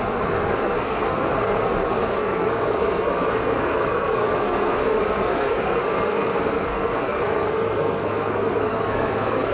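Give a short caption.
BMW R1200RT motorcycle riding at steady road speed: its flat-twin boxer engine running evenly under wind rush.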